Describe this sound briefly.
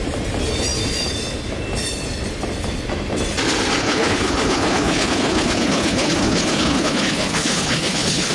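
Western Maryland Scenic Railroad steam locomotive running hard as it approaches, a loud, continuous mix of exhaust and rail noise.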